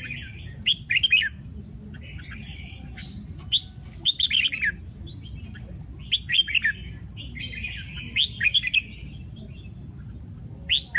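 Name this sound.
bulbul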